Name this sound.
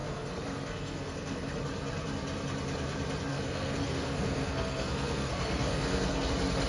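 traction engine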